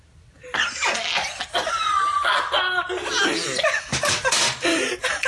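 A teenage boy coughing and sputtering on a mouthful of ground cinnamon, the choking cough of the cinnamon challenge, with friends laughing. It breaks out about half a second in and goes on hard to the end.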